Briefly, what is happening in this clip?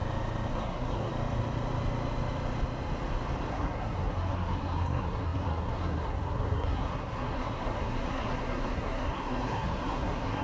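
Sport motorcycle's engine running steadily under way.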